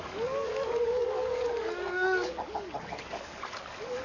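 Baikal seals calling: a long, wavering call of a second or two, overlapped by a second, lower call around the middle, with a few short clicks a little after the middle.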